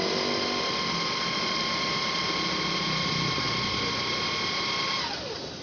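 Evercy electric sewing machine running steadily at speed while sewing a zigzag stitch, its motor a steady whine. About five seconds in it winds down with a falling pitch and stops, followed by a single click.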